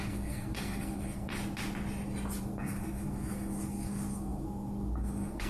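Chalk writing on a chalkboard: a scattering of sharp taps and scrapes as the chalk strokes letters, over a steady low hum.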